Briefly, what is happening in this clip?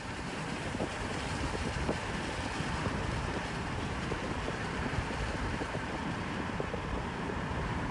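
Car driving at speed with wind buffeting the microphone and tyre and road noise, loud and steady.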